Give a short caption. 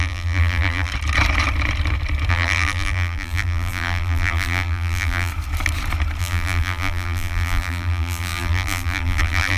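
Mountain bike running fast down a rough dirt singletrack, heard through a camera mounted on the bike: a heavy, steady low rumble of wind and vibration with constant irregular clatter and knocks as the tyres and suspension hit the bumps.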